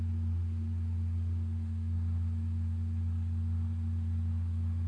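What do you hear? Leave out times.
Gas burner of an LPG-fired WNS fire-tube steam boiler running.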